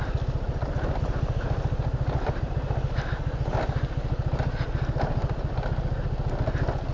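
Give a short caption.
Motor scooter engine running steadily at low speed on a rough dirt track, with scattered knocks and rattles from the bumpy ground.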